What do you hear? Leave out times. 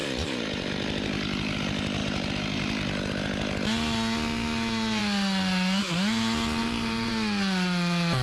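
Stihl two-stroke chainsaw cutting through a eucalyptus stem.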